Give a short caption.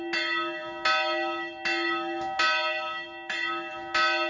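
Early-18th-century Nuspicher bronze church bell ringing as it swings.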